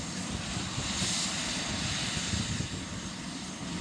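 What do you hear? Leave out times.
Airbus H145 helicopter running on the ground, its twin turboshaft engines giving a steady whine while the main rotor turns with an uneven low whooshing pulse.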